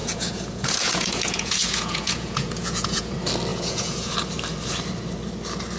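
Foil trading-card pack wrapper crinkling as the stack of football cards is pulled out, with more crinkles and card rustles about a second in, then only faint sliding and flicking of the cards being thumbed through.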